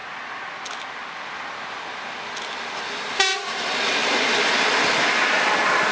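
ED4M electric multiple unit sounding a short horn toot about two and a half seconds in. The noise of the approaching train then grows louder and stays loud to the end, with some wheel clatter.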